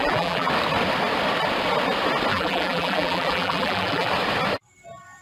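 Shallow rocky stream rushing and splashing over boulders, a steady water noise that cuts off suddenly about four and a half seconds in.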